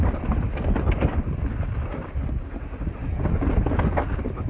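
Mountain bike descending a rooty, rocky dirt trail: a constant rumble of the tyres over the ground, with many short knocks and rattles of the bike over roots and rocks, and wind on the microphone.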